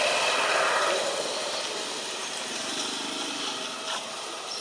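Steady outdoor background hiss, louder for about the first second, with one faint click about four seconds in.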